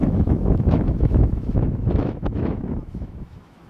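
Wind buffeting the microphone: a heavy low rumble that eases off about three seconds in, with a few brief rustles around two seconds in.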